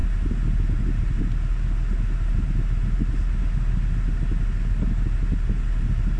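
Steady low rumble of a Toyota Tarago van idling with its air conditioning running, heard from inside the cabin.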